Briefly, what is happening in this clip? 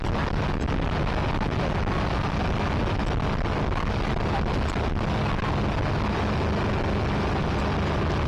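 Motorboat running at towing speed, its engine a steady low drone under heavy wind buffeting on the microphone. Loud and unchanging throughout.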